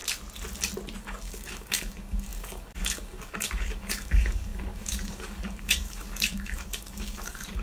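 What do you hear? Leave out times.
Close-miked eating sounds: wet chewing and lip smacks while fingers mix minced kothu parotta on a banana leaf.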